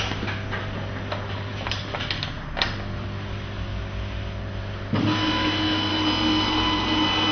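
A steady low electrical hum with a few light clicks; about four and a half seconds in, the phonocardiograph's chart recorder starts up with a steady whirring drone as it prints the recorded traces.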